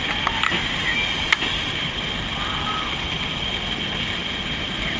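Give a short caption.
Outdoor garden ambience.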